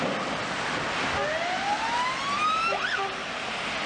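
Steady hiss of traffic on a wet road in the rain. Over it, a whine rises in pitch for about a second and a half, followed by a brief up-and-down chirp about three seconds in.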